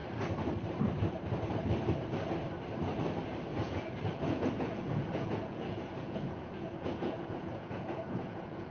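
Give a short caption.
Suburban electric train heard from inside the carriage.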